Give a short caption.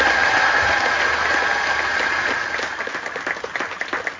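Guests applauding with voices cheering.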